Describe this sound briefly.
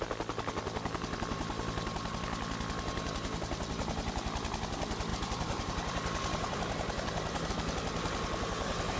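Helicopter sound running steadily: a fast, even rotor-blade chop with a thin steady whine above it. It is the helicopter sound bed laid over the live aerial feed by the broadcaster.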